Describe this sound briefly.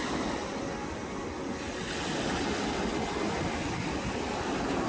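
Gulf of Mexico surf.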